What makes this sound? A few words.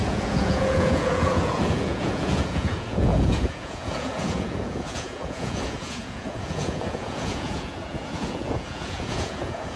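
freight train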